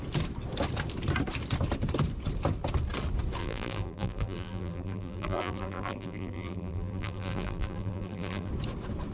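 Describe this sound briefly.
A freshly landed fish slapping and knocking on the wet deck of a small fishing boat.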